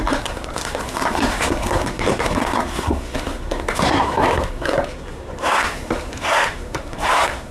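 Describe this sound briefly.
Plastic shrink wrap on a trading-card box being slit with a box cutter and torn away, crinkling.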